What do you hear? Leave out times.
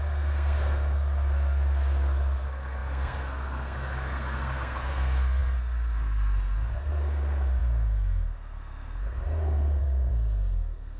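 Ford Focus RS MK3 exhaust heard at the tailpipes while driving, from its turbocharged 2.3-litre four-cylinder: a deep drone with the engine note climbing again and again as the car pulls through the gears.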